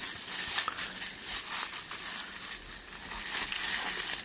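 Thin clear plastic bag crinkling and rustling in the hands as a pair of binoculars is unwrapped from it, a steady crackle of many small rustles.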